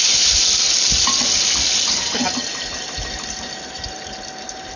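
Hot oil tadka with fried garlic, mustard seeds, dried red chillies and curry leaves poured onto dal, sizzling loudly as it hits, then dying down over a few seconds. The hiss cuts off abruptly near the end.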